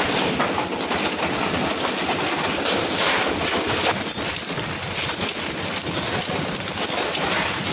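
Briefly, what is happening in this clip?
Bakery machinery running: a steady, dense hiss-like clatter with no clear rhythm.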